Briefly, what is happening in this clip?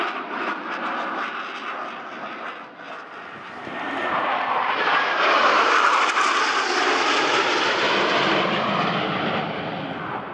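Jet engine noise from Blue Angels F/A-18 Hornets flying past. The sound dips briefly.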